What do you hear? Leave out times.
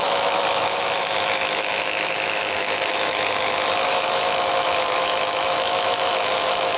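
Motor-driven Lego Technic inline-four engine model running fast: a small electric motor's steady whine with the plastic pistons and crankshaft whirring.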